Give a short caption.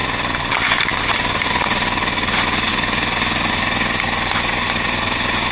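Yamaha XT660X's single-cylinder engine with a Mivv exhaust running faintly and steadily at low revs.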